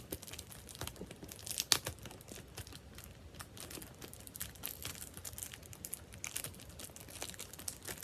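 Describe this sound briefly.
Cellophane shrink-wrap being picked at, torn and peeled off a plastic DVD case: irregular crinkling and crackling.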